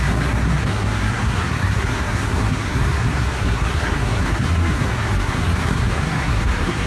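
Steady low rumble with a faint hiss of background noise, with no distinct events.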